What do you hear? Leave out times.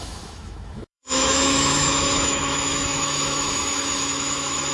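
Sand-dredging crane hoisting its clamshell grab bucket.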